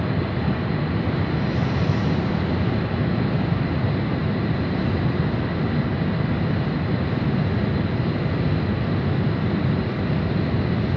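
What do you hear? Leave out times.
Steady road and wind noise heard from inside a vehicle moving at highway speed.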